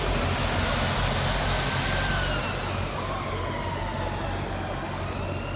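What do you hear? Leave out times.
Steady city traffic noise with a faint emergency-vehicle siren, its pitch sliding down and up again.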